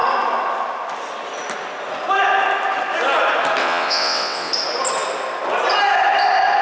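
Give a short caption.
Futsal players shouting calls to each other in an echoing sports hall, with ball kicks and thuds and short sneaker squeaks on the wooden floor.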